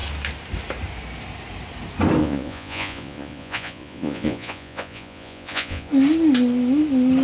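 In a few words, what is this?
humming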